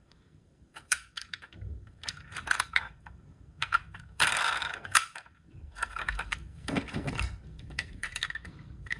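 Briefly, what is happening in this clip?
Diecast model toy cars being handled and rummaged in a cardboard box: irregular small clicks and clacks of metal and plastic.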